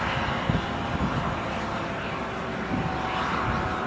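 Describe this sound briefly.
Airbus A320 airliner's twin jet engines running at low taxi power as it rolls along the runway after landing: a steady rushing jet noise with a faint whine. A few brief low thumps come through.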